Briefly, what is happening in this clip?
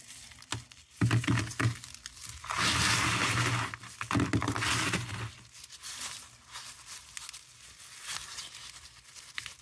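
Paradichlorobenzene mothballs being crushed to powder in a gloved fist: grainy crunching and crumbling in several bursts.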